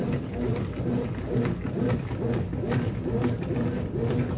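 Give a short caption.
Brastemp top-load washing machine agitating with turbo agitation at a low water level: a steady motor hum with clothes and soapy water sloshing against the agitator.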